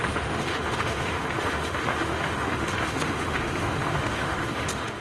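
Red braising sauce of Korean braised mackerel with radish (godeungeo jorim) bubbling at a simmer in a stainless steel pot, a steady dense crackle of many small pops.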